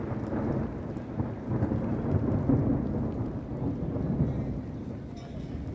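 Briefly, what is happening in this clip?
A long roll of thunder.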